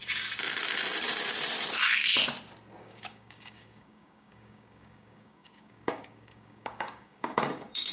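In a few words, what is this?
steel balls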